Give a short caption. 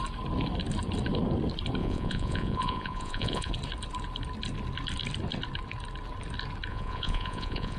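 Water of a small brook trickling and splashing, with irregular small drips and plops.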